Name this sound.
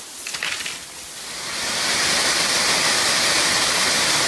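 waterfall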